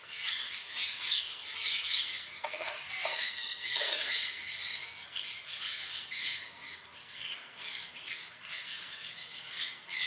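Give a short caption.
A dense chorus of bird calls: many short, high chirps and squawks overlapping without a break.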